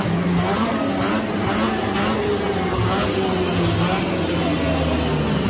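Polaris 440 Pro X snowmobile's fan-cooled two-stroke twin running warm and being revved up and down with the throttle, the pitch rising and falling repeatedly. It is running good and strong after a carburettor cleaning cured its no-start.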